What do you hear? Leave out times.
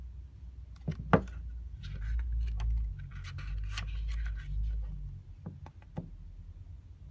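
Glossy pages of a small softcover artbook being turned by hand.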